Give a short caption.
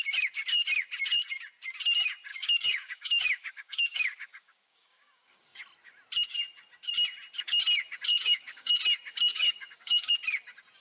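Grey francolin (teetar) calling.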